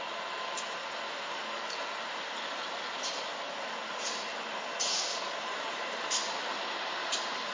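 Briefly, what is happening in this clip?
BNSF freight train with several diesel locomotives passing, a steady train noise with irregular sharp clicks.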